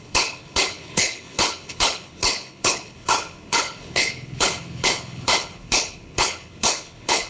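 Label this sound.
hammer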